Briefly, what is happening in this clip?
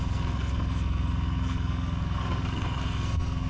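Engine on a fishing boat running at a steady drone.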